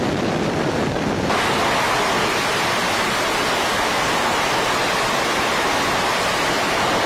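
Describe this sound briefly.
J-15 fighter jet engines running on a carrier flight deck.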